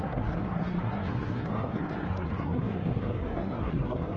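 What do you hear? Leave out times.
KTM 450 SX-F supermoto's single-cylinder four-stroke engine running under way with wind noise on the helmet microphone, on a test ride after a rebuild with a new Wössner connecting rod.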